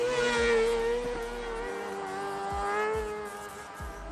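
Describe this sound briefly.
Drift kart's Honda CBR600RR inline-four motorcycle engine, breathing through a Yoshimura exhaust tip, running at high revs and held there.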